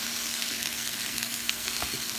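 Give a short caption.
Sliced zucchini, yellow squash, sweet peppers, onion and garlic sizzling steadily in a hot nonstick frying pan as a silicone spatula stirs and turns them, with a steady low hum underneath.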